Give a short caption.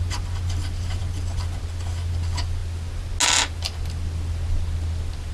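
Small clicks and taps of parts being handled while an O-ring seal is fitted into a starter-motor solenoid housing.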